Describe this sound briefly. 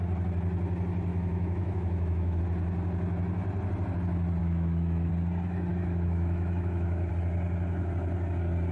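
Rice combine harvester's engine running steadily at working speed as the crawler machine churns through deep mud. It is a loud, constant low drone, with slight shifts in pitch now and then.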